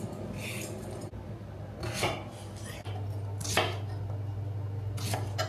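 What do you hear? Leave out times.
A hand vegetable peeler scrapes strips off a cucumber.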